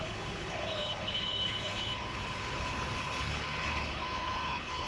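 Farm tractors driving past on a motorway below, their engines running, one rumbling louder as it passes close underneath in the middle. Vehicle horns sound over it in long held blasts and shorter toots.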